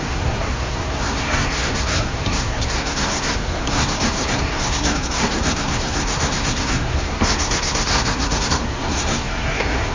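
Pencil shading on paper: quick back-and-forth strokes scratching in short spells with brief pauses between. The pencil is dull, long unsharpened.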